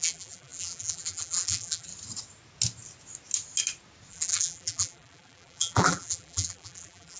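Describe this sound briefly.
Hard plastic LEGO Technic parts of a paddle wheel clicking and scraping as they are handled and turned by hand.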